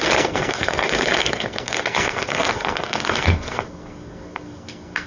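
Plastic bag crinkling and rustling, with many small clicks, as magazines and the bagged pistol are handled in a soft case. It goes on for about four seconds and ends in a soft knock, followed by one click near the end.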